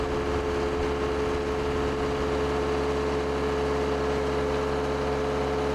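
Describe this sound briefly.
A John Deere 333G compact track loader's diesel engine running steadily.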